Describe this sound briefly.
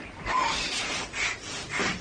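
A dart striking the spinning mystery-wheel dartboard.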